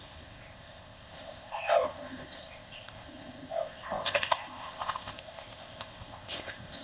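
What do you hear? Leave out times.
Baby macaque giving a few short, high squeaks that fall in pitch.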